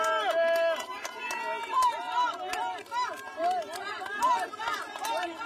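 A crowd of many voices calling out and talking at once, high-pitched voices overlapping throughout, with scattered sharp clicks among them.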